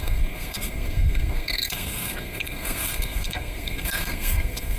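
Spoons clinking against plates and a metal pot as people eat: about half a dozen light, scattered clinks.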